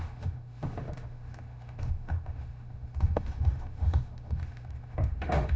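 A plastic mailer bag being cut with scissors and pulled open by hand: irregular snips, crinkles and rustles of the plastic.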